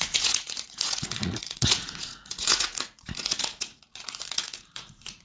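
Foil wrapper of a Topps Chrome trading-card pack being torn open and crinkled by hand: irregular crackling and rustling that thins out near the end.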